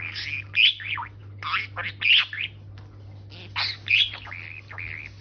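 Budgerigar chattering: a quick, unbroken run of short warbled chirps and squawks, with louder sharp notes about a half, two, and three and a half seconds in.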